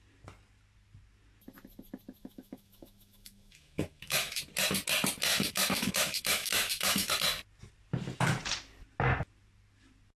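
Utility knife slicing through faux-fur fabric in quick short strokes, about six a second, for several seconds, then a few more cuts near the end, the last one the loudest. Faint rapid clicking comes before the cutting.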